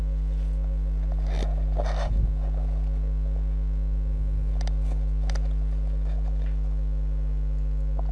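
Steady low electrical mains hum with a stack of overtones, picked up by the recording microphone. A brief rustle about one and a half seconds in and a few faint clicks later sit on top of it.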